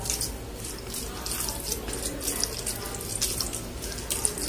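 Rice soaked in rasam being mixed by hand with chicken thokku: faint wet squelching and small sticky ticks.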